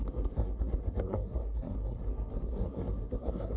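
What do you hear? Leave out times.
Steady rumble of wind and road noise on a microphone moving with the race, unbroken throughout.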